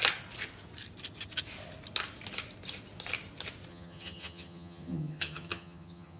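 Pepper mill grinding black pepper over a bowl: a rapid crackle of small clicks that thins out after about three and a half seconds.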